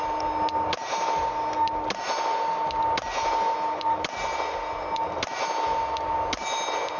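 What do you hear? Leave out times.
Semi-automatic pistol fired at a slow, steady pace.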